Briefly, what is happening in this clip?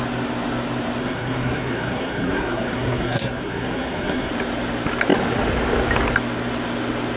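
Steady low electrical hum.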